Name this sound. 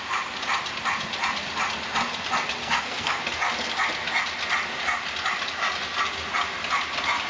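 model train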